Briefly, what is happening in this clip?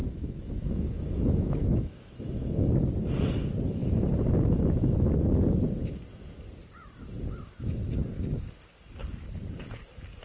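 Footsteps of a person and a leashed dog on a gravel road.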